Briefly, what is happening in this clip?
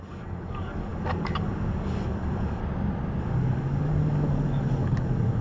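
Car engine running with road noise, heard from inside the cabin while driving.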